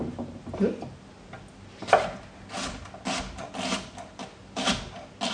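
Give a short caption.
Chef's knife slicing through an onion and knocking on a wooden chopping board.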